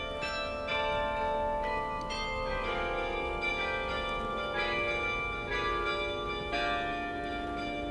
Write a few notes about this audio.
Following a person walking on the very pleasant pontoon, made in wood, over the Dijle river. Far away, the (also) pleasant sound of the OLV-over-de-Dijlekerk carillon.